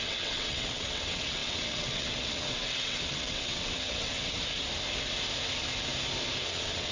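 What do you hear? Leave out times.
Steady running noise heard inside a Taiwan Railway non-air-conditioned ordinary-train coach (SPK32700 type) in motion.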